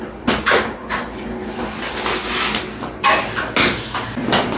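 Household handling noises: several short knocks and clatters, the loudest a little past three seconds in.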